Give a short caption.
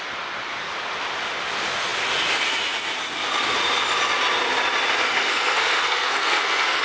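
A train approaching and passing close by.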